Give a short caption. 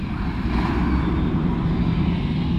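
Roar of a Montu train, a Bolliger & Mabillard inverted roller coaster, running on its steel track.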